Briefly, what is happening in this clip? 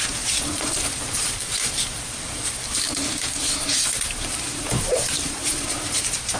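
Stack of Donruss basketball trading cards being flipped through by hand: faint, irregular clicks and light rustles of card sliding against card.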